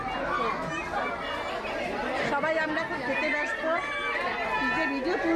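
Indistinct chatter of voices talking. The sound drops out for a split second at the very start, then resumes.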